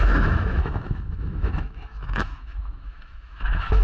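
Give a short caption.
Ride noise from a moving vehicle: wind buffeting the microphone over a heavy, uneven rumble, with irregular knocks and scrapes.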